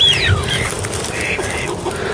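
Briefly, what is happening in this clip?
Ducks on a pond calling faintly.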